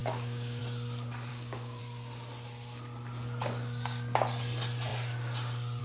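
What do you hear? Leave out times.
Aerosol can of moisture-displacing, rust-inhibiting lubricant spraying in several short hissing bursts, over a steady low electrical hum.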